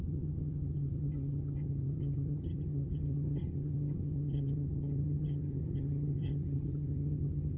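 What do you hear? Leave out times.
A steady low rumble carrying a constant low hum.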